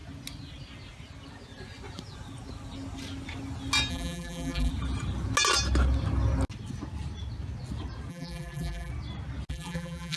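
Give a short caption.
Metal kitchenware clanking against a steel cooking pot a few times, some with a short ringing tail.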